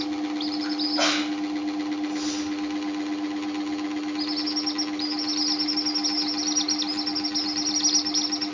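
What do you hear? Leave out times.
Domestic chicks peeping in a fast, near-continuous run of short high falling peeps.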